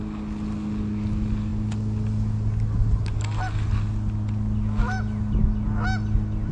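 Geese honking, three short calls from about halfway through, over a steady low hum.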